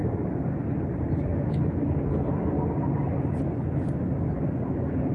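Steady low outdoor background noise with a few faint clicks.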